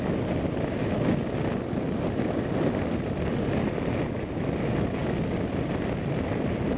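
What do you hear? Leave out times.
Steady wind and road noise of a vehicle travelling at highway speed, with engine drone underneath and no change throughout.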